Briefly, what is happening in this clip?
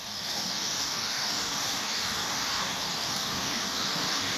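ICE high-speed train passing.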